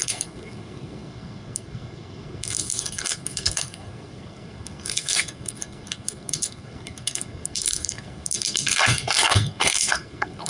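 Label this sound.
foil wrapper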